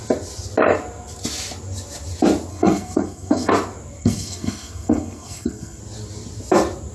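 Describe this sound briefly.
Wooden rolling pin knocking and rolling on a granite countertop as dough is rolled out: irregular sharp knocks, some in quick runs of three or four.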